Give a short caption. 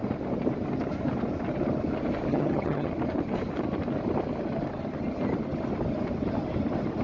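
Steady drone of a bus in motion, engine and tyre noise heard from inside the bus.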